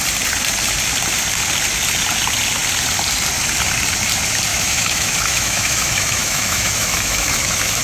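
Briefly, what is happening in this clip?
Fountain water splashing into a pond: a steady, even rush.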